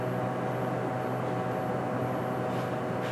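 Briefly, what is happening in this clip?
A steady machine hum with a low drone, like a fan or ventilation unit running.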